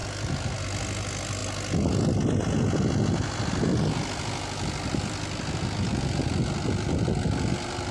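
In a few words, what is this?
tractor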